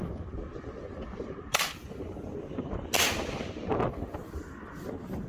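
Firework airbomb going off: two sharp bangs about a second and a half apart, the second longer and trailing off, with a weaker crack shortly after it.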